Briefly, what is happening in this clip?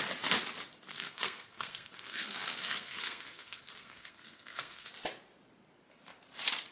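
A box being packed into a pink plastic mailer bag.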